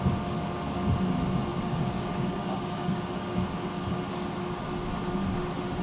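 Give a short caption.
Tram running, a steady low rumble with a few faint, steady tones held over it.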